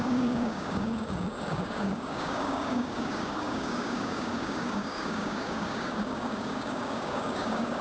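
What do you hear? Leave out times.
Electric motor and propeller of an AXN foam RC plane droning in flight, mixed with wind rush, as picked up by the plane's onboard camera.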